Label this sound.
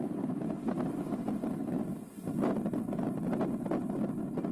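ferry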